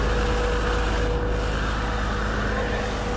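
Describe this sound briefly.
Heavy truck engine running steadily close by: a low rumble with a thin steady whine over it.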